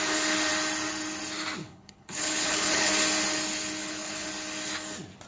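Hot air rework pencil of a Weller WR3M station blowing onto the pins of an SMD IC to solder it: a steady rushing hiss with a low hum, in two spells of about two and three seconds with a short stop between.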